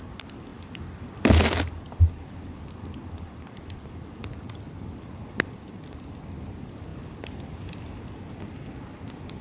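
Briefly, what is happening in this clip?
Wood campfire crackling.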